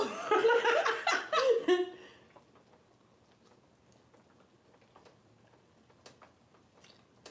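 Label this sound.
human voice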